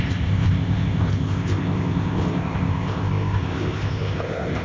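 Steady low motor hum, even and unbroken, over general street noise.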